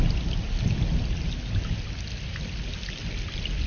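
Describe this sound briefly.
Gentle rain falling steadily, with distant thunder rumbling.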